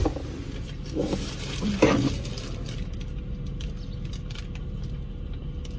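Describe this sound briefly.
A soft plastic mailer package crinkling and rustling as it is handled.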